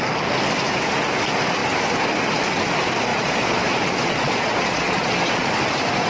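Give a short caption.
Steady rain falling on shallow floodwater, an even hiss of drops on the water's surface.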